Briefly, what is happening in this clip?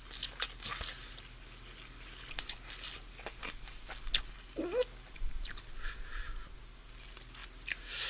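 Close-miked chewing: a Korean rice ball (jumeokbap) being bitten and chewed, in uneven bursts of mouth noise.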